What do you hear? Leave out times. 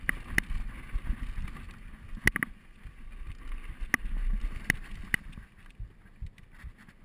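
Mountain bike riding down a dirt forest trail, recorded on a GoPro: a steady rough rush of tyre and riding noise with frequent sharp clicks and knocks as the bike goes over bumps and roots.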